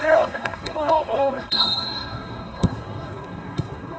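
Men shouting across a football pitch, then a short, shrill whistle blast, followed about a second later by one loud thud of a football being kicked hard.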